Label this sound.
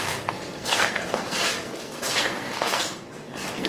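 footsteps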